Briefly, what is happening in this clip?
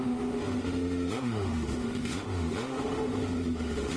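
Honda CB750 Four's air-cooled inline-four idling through an aftermarket Misty exhaust.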